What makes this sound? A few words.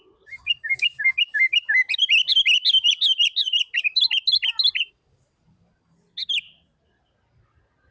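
bulbul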